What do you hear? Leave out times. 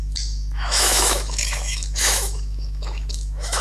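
A person eating jajangmyeon black-bean noodles close to the microphone: wet chewing and several louder slurping bursts.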